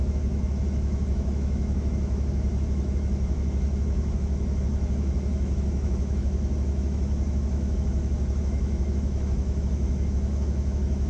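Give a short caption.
Helicopter engine and rotor running, a loud, steady low drone with a faint thin high whine over it.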